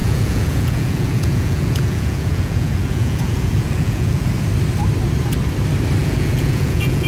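Dense motorbike and scooter traffic rumbling steadily past at close range on a busy city street, with a few short horn beeps near the end.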